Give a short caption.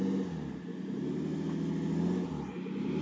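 Nissan 240SX's swapped RB25 straight-six running through an Apexi exhaust: it idles steadily.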